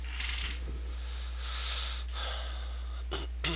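A man breathing audibly close to the microphone: a few noisy exhales through the nose, then near the end a short low vocal sound that falls in pitch. A steady low electrical hum runs underneath.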